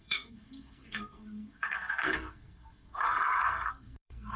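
Bowls and dishes being picked up and set down on a hard surface: a sharp click, light knocks and a louder clatter, then about a second of scraping as a dish slides across the surface, and another clatter near the end.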